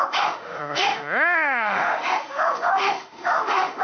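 Terriers barking in rapid repeated barks, two to three a second. About a second in, one long whining cry rises and falls.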